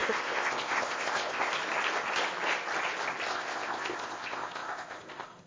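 Audience applauding with steady, dense clapping, fading out near the end.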